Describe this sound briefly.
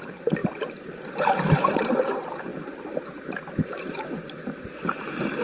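Underwater water noise.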